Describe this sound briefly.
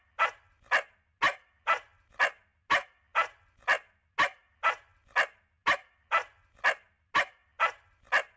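Puppy barking.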